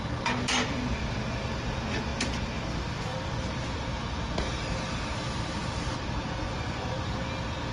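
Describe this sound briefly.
Steady low rumble of a gas flame heating a cast-iron babbitt-pouring jig.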